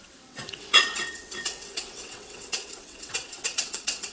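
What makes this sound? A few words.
whisk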